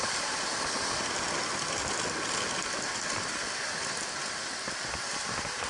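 Electric dirt bike ridden over a packed-dirt track: a steady rushing hiss of tyre and air noise, with scattered knocks and rattles from the bike over bumps, most of them in the second half.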